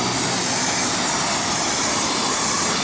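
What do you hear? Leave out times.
Aerosol can of white lithium grease spraying in one long, unbroken hiss, the nozzle held down steadily.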